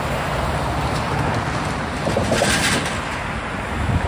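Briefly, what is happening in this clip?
Road traffic: cars and pickups driving past over the railroad crossing, a steady low rumble of tyres and engines that swells as each vehicle goes by.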